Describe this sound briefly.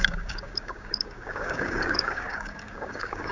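Scuba diver breathing through a regulator underwater.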